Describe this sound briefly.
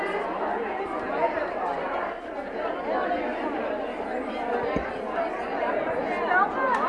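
A roomful of women chatting all at once: a steady hubbub of many overlapping voices with no single speaker standing out.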